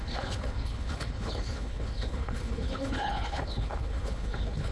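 A goat bleating faintly, once about three seconds in, over an otherwise quiet background with a few light clicks.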